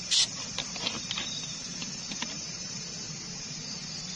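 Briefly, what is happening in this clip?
Insects, crickets or cicadas, droning steadily in a high band.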